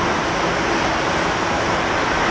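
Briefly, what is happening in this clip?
Boeing 787-9 airliner's twin turbofan engines running at taxi power as it turns onto the runway: a steady hum over a broad jet rush.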